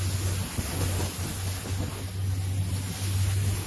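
Motorboat running at speed: a steady low engine drone under rushing water along the hull, with wind on the microphone.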